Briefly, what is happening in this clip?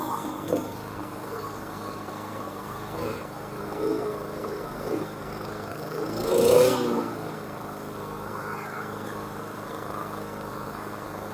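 Troy-Bilt TB200 mower's Briggs & Stratton 550e single-cylinder engine running steadily at a low idle.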